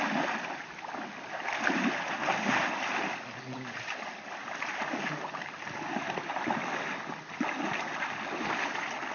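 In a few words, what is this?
wading splashes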